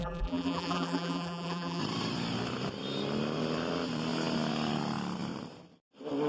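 Two motorcycles passing on a road. First a cruiser motorcycle rides by, its engine pitch rising and then easing. After a brief break near the end, a sportbike accelerates hard, its engine note climbing steadily.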